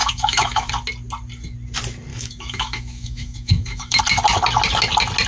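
Light clicks and taps of small hard objects being handled at a hobby workbench during painting, turning into a dense run of rapid clicking about four seconds in, over a faint steady hum.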